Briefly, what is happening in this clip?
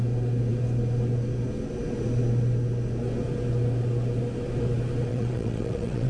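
Fokker 50's turboprop engines and six-bladed propellers heard from the cockpit on final approach.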